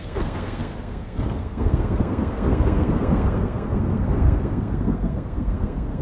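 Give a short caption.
Thunderstorm.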